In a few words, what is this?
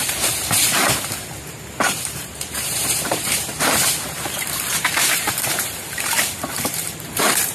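pole sickle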